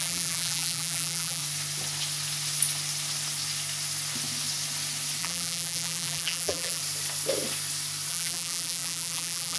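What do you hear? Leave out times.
Chopped chikkudukaya (flat beans) frying in oil in a pan, sizzling steadily.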